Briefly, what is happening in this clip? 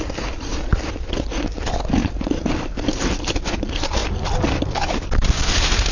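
Close crunching of soft fresh snow being chewed, a dense run of crackly crunches.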